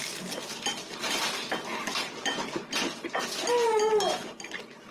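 Scattered light clinks and taps of dishes and cutlery at a meal table. About three and a half seconds in, a short high-pitched vocal sound, the loudest moment.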